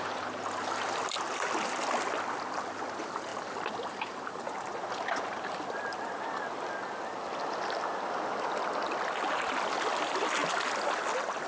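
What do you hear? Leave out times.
Small waves lapping and gurgling at the water's edge in a steady wash, with scattered sharp clicks.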